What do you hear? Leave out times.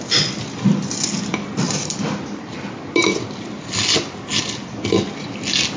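A metal fork clinking and scraping against a glass bowl while stirring shredded cabbage into beaten egg, in a run of sharp, irregular clinks.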